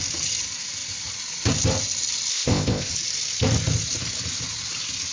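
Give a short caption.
Tap water running steadily onto potatoes in a plastic colander, with a few dull thumps as the potatoes are rubbed and turned by hand.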